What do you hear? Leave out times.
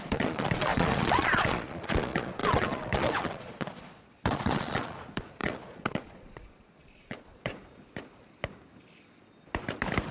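Gunfire in a firefight: scattered rifle shots and short bursts at irregular intervals.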